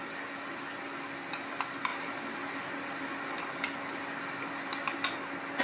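Metal spatula clinking and scraping against a nonstick wok as onions and a spooned-in green paste are stirred, a few sharp clicks from about a second in, the loudest near the end. Under it runs a steady hiss with a constant hum.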